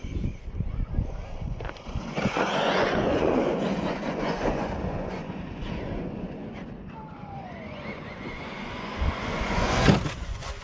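Electric RC monster truck running, its motor and tyres on asphalt swelling to a loud rush twice, with a sharp knock about nine and a half seconds in.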